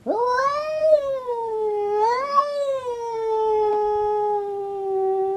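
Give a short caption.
Domestic cat's territorial yowl, caterwauling at a rival cat.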